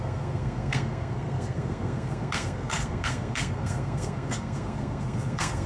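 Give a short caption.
A tarot deck being shuffled by hand: an irregular run of soft card snaps and clicks, some in quick clusters, over a faint steady low hum.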